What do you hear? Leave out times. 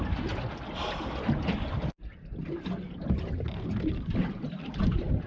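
Wind buffeting the microphone and water slapping against the hull of a small boat drifting at sea, with irregular knocks and bumps from someone moving about the deck.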